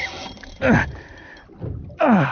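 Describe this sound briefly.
A man straining against a heavy fish on rod and reel: repeated grunts and gasping breaths of effort, with the mechanical whirr and clicking of the spinning reel as he winds.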